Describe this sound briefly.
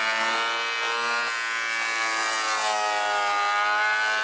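Benchtop thickness planer cutting a wide board: the brushed motor's whine wavers in pitch under load.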